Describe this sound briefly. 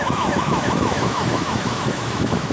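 Police siren blaring with a rapid warbling wail.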